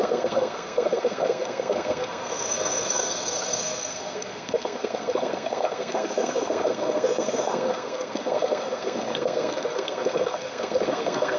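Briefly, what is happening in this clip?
A scuba diver breathing through a regulator underwater.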